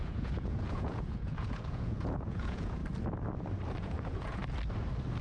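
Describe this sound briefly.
Wind buffeting a GoPro action camera's microphone during a fast downhill ski run, with skis hissing and scraping over the snow in a rapid run of short scrapes.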